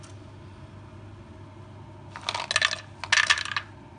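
Raw peanuts poured by hand into a non-stick pan of melted butter, rattling and clattering against the pan in two bursts, about two and a half and three and a half seconds in. A steady low hum runs underneath.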